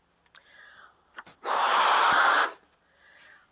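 A person blowing up a balloon by mouth: one long, loud breath out into the balloon lasting about a second, with quieter in-breaths before and after it.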